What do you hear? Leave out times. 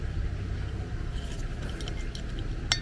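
Scattered small plastic clicks and taps as a touch-up paint pen is handled and fitted into the cap holder of an Air-Touch spray can.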